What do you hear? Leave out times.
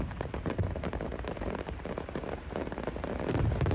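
Aerial fireworks display.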